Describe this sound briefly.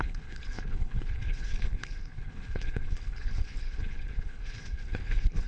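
Mountain bike riding fast down a dirt forest trail: a constant low rumble of tyres and wind on the mic, with frequent sharp rattles and knocks from the bike over bumps.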